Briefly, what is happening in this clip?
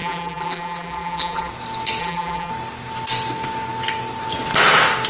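Snow crab leg shells cracking and snapping as they are broken by hand.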